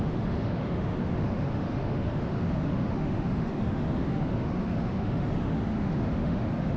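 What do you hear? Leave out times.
Rushing airflow on the 360 camera's microphones during wingsuit freefall: loud, steady wind noise. It builds a little.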